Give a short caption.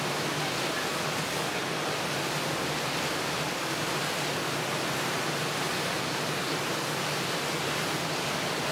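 Steady rushing of wind and churned sea water aboard a moving boat, with a low even hum underneath.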